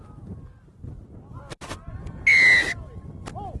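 Rugby referee's pea whistle: one sharp blast of about half a second, about two and a half seconds in, blown for a penalty against a player not rolling away after the tackle. Players' shouts are faint before it.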